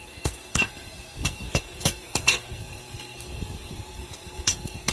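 Hand hammer striking a red-hot steel bar on a steel anvil, forging a chisel: sharp metallic strikes at an uneven pace, about six in the first two and a half seconds, then a pause of about two seconds before two more near the end.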